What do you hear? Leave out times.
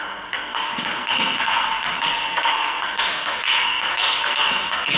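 Table tennis rally.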